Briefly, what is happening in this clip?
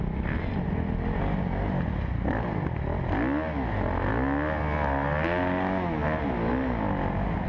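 Motocross bike engine ridden hard, its pitch rising and falling again and again as the throttle is opened and eased off through the track's sections, heard loud and close from the rider's helmet camera.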